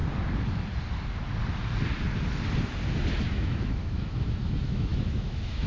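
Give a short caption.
Ocean surf breaking and washing up a sandy beach, with wind buffeting the microphone.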